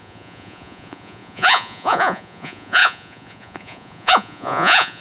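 Corgis barking in play: a run of about five sharp, high barks starting about one and a half seconds in, a couple of them sliding down in pitch.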